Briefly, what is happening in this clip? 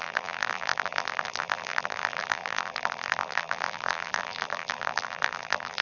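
Large audience applauding steadily.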